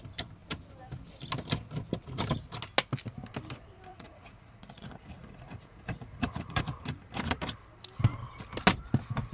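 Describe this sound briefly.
Irregular clicks, taps and rattles of a screwdriver turning out screws and a plastic under-dash trim panel being worked loose and lifted away from a car's fuse box.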